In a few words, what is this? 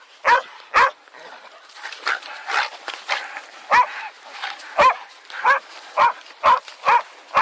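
dog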